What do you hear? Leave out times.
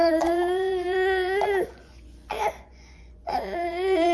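Baby vocalizing.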